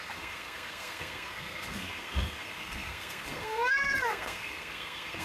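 A domestic cat meowing once, about two-thirds of the way through: a single call that rises then falls in pitch.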